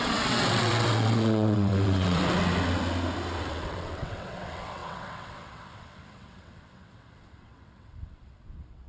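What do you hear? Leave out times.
Crop-dusting airplane's engine and propeller flying low overhead.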